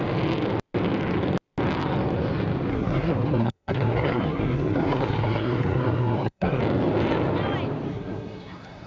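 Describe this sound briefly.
Twin-engine F-14 Tomcat jet fighter passing with afterburners lit: a loud roar that swells in with a falling pitch as it goes by, eases off.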